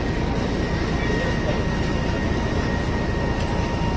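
Boat engine running steadily: a low rumble with a thin steady whine held over it.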